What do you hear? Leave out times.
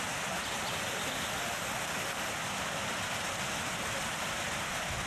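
Steady rushing of a fast-flowing mountain creek, an even wash of water noise without breaks.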